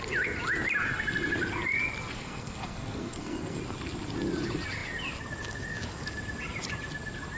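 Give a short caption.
Forest birds calling.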